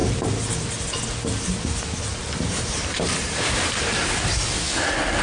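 Dry-erase marker writing on a whiteboard: faint taps and short strokes over the first three seconds, then a soft rubbing rustle near the end.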